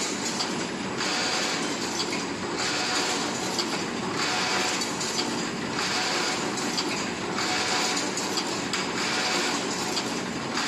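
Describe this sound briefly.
Automatic steel wire clothes-hanger making machine running.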